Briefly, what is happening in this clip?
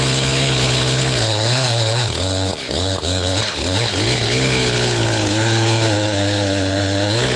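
Chainsaw crosscutting a hardwood log at full throttle.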